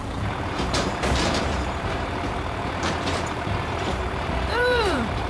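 Truck engine running steadily, with a couple of short hiss-like bursts about a second in and a brief rising-then-falling tone near the end.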